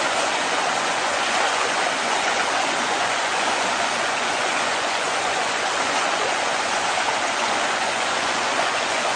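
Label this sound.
running water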